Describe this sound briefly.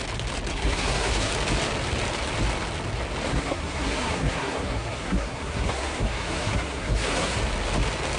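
Heavy rain falling, a steady hiss with running runoff water.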